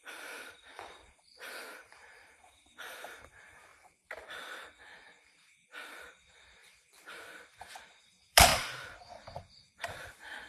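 A person breathing heavily, loud breaths coming about once a second, with a sudden loud knock or bang about eight seconds in.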